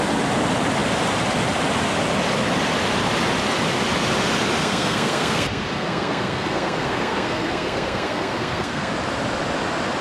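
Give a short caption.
River rapids: whitewater rushing loudly and steadily over rocks.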